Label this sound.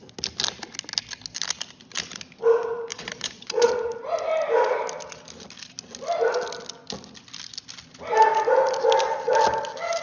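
dog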